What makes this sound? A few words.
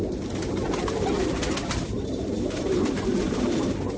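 pigeon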